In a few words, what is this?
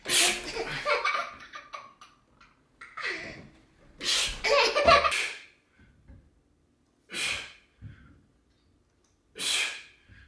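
breathing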